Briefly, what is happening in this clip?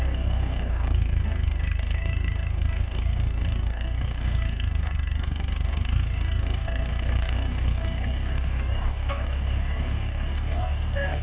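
Small vintage farm tractor engine running steadily at low revs, with a low, even drone, as the tractor moves off slowly.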